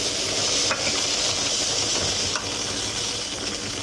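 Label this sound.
frying pan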